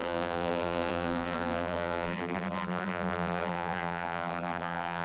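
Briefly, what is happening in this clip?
A pack of Ford Crown Victoria stock cars racing on a dirt oval, their V8 engines running hard.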